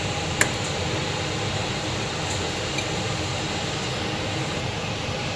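Steady low hum and hiss with two light clicks near the start.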